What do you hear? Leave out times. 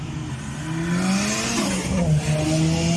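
Cars driving past close by, engines revving.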